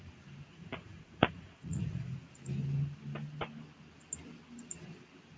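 Four sharp clicks, spaced irregularly, from a computer mouse being worked to set up screen sharing, with a faint low rumble between them.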